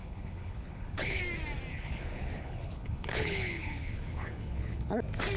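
Fishing reel spools whirring as lures are cast, twice, each whine falling in pitch as the spool slows. A brief sharp sound comes near the end, over a steady low hum.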